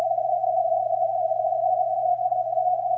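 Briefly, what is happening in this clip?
Morse code (CW) signal received on a software-defined radio and heard as a single tone of about 700 Hz through the CW peak filter.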